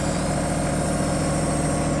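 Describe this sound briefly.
A TYM 2515H compact diesel tractor running steadily under load while working its backhoe, with a steady whine over the engine.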